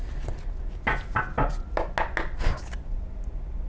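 A deck of tarot cards being shuffled and handled: a quick, irregular run of about eight sharp taps and slaps starting about a second in, over a faint low hum.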